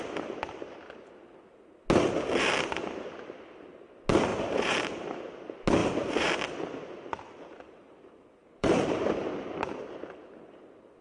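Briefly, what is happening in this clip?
A 20-shot, 1-inch fireworks cake firing.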